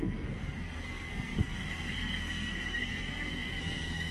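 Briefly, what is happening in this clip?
Class 360 Desiro electric multiple unit running into the platform.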